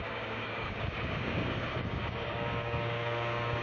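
Engines of a twin-engine propeller plane running steadily as it rolls along the runway, a steady hum with propeller tones, with wind on the microphone.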